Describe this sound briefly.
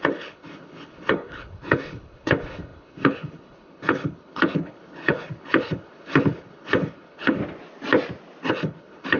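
Chef's knife dicing potatoes on a wooden cutting board.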